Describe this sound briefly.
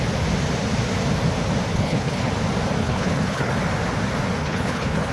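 Pacific Ocean surf breaking in a steady wash, with wind buffeting the microphone in a low rumble.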